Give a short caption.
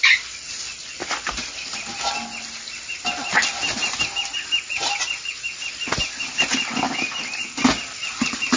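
A chicken flapping its wings in several short, sharp bursts, over a steady high trill.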